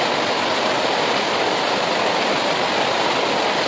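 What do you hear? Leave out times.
Steady rush of a fast-flowing mountain river, an even unbroken noise of water over stones.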